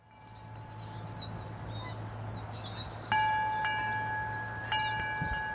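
A chime struck about three seconds in and again near five seconds, each strike ringing on with a clear, lingering tone. Small birds chirp throughout, over a faint low hum that stops near the end.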